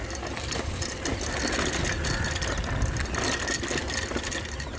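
Bicycle being ridden over a rough track: a continuous irregular rattling and clicking over a steady low rumble.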